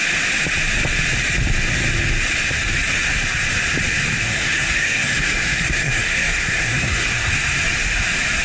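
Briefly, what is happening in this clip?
Steady rush of water pouring over a dam spillway and churning in the pool below, with low rumbles of wind or handling on the microphone at times.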